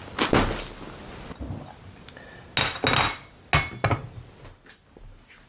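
Knocks and clinks of things being set down: a thud as a package is put down about half a second in, then a cluster of hard clinks and taps around the middle as a mug is put down.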